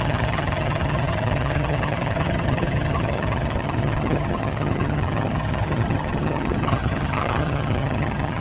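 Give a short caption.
John Deere 2420 tractor engine running with a knocking clatter, as the tractor is driven away and back.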